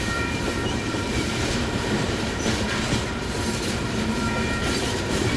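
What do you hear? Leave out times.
Loaded coal hopper cars of a long freight train rolling past: a steady rumble and clatter of wheels over rail joints. A thin, high wheel squeal comes and goes on top of it.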